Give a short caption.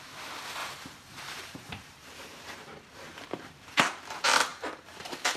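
Plastic bubble wrap being pulled, crumpled and rustled by hand, with irregular sharp crackles and a few dull knocks as a heavy wrapped computer chassis is handled in a cardboard box.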